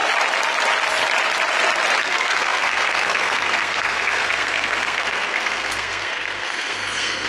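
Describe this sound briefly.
Arena crowd applauding.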